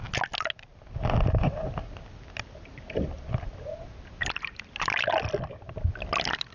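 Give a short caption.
Seawater sloshing and splashing against a camera held at the surface as it dips in and out of the water: irregular sharp splashes over a low watery rumble.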